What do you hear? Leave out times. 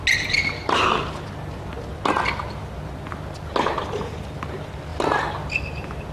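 Tennis rally.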